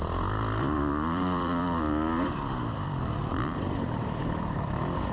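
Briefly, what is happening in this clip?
Motocross bike engine revving hard while being ridden, its pitch climbing and dropping over and over as the throttle opens and closes through the gears.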